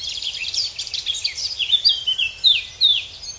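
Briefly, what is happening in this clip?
Songbirds singing in repeated bursts of rapid, high chirping notes, with a faint low rumble underneath.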